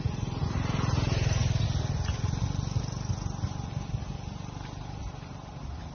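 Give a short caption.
A vehicle on the move, with a steady low engine-and-road rumble.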